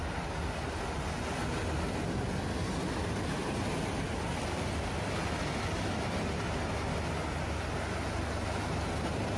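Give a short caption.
Sea surf breaking and washing over shoreline rocks: a continuous rushing wash that swells and eases slowly.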